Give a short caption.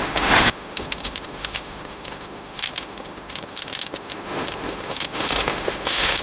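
Painted tent fabric rustling and crinkling as the tent hide is collapsed and packed away.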